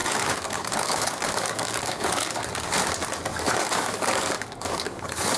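Sabritones foil snack bag crinkling as it is tipped and shaken, with the crunchy snacks spilling out and clattering onto a sheet of paper in a dense run of small crackles.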